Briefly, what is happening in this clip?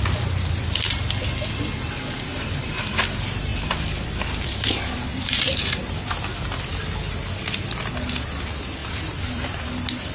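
Insects chirping in a steady high-pitched chorus.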